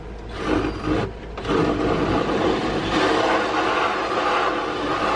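Ryobi cordless drill driving a large hole saw into a cabinet wall: a couple of short starts, then steady cutting from about one and a half seconds in.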